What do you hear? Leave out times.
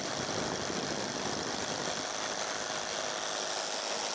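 Electric drill running steadily with a wide hole-cutting bit boring through a thick wall.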